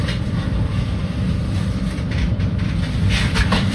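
Steady low hum in the kitchen, with a few light clicks and knocks as eggs are taken from the refrigerator.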